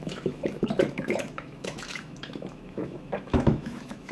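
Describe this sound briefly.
A person drinking from a plastic bottle: quiet gulps and swallows with small wet, liquid sounds.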